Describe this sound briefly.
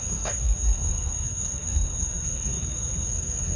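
Crickets trilling in a steady high, unbroken tone over a low rumble.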